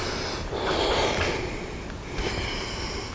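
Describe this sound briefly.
A person breathing heavily, several loud breaths in and out.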